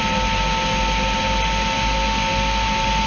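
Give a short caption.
Gas turbine engine of a turbine-powered motorcycle at full throttle on a speed run: it cuts in suddenly, its whine rises in several glides as the bike accelerates, holds a steady high pitch.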